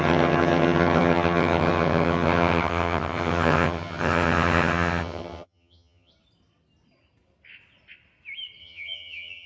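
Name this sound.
toy motor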